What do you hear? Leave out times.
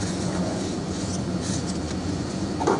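Steady low room hum with a few small clicks and knocks from art materials being handled.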